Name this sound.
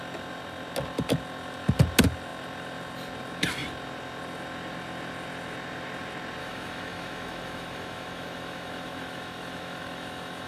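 cooling fan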